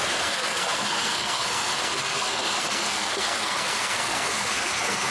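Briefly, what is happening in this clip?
A small waterfall and the rocky cascade below it running into a creek pool: a steady, even rush of falling and splashing water.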